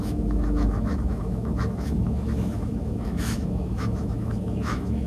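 Pen scratching on paper as someone writes by hand in a notebook: short, soft strokes at irregular moments over a low steady background hum.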